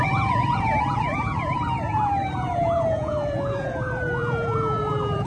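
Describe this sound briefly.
Several emergency sirens from a passing police convoy sound together. Fast warbling yelps overlap slow wails that rise and fall.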